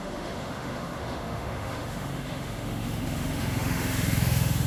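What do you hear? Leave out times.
A motor vehicle passing along the road.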